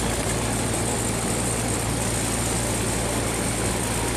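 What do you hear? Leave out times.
Box-fan electric motor spinning a sharpened sheet-metal mower blade, a steady humming whir.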